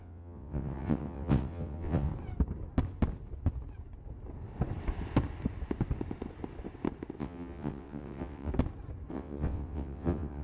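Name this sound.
fireworks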